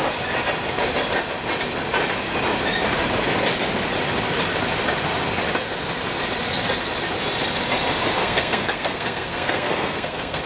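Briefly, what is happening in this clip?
Coal hopper cars of a freight train rolling past: steel wheels on the rails give a steady rumble with a continuous clickety-clack of wheels over rail joints.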